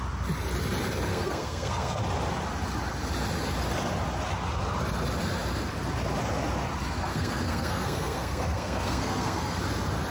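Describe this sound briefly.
Sea waves washing onto a sandy beach.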